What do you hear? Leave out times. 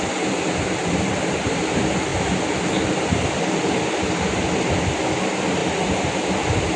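Steady background room noise: a continuous, even hiss with no speech.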